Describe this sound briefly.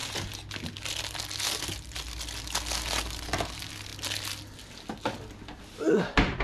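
Scattered clicks and knocks of handling in a kitchen.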